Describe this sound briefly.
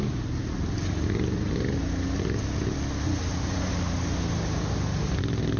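ATV engine running close-up as the quad crawls along a muddy trail, its pitch rising and falling with the throttle throughout.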